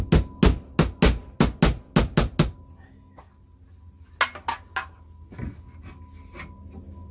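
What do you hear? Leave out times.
Hammer driving a nail into a fiber-cement siding plank.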